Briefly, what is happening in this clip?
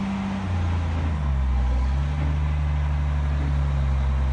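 Caterpillar 972H wheel loader's diesel engine running, its pitch rising and falling several times as it is revved.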